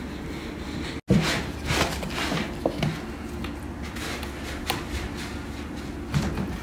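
Indoor room tone with a steady low hum, broken by a brief dropout about a second in, then scattered soft rustles and a few light knocks.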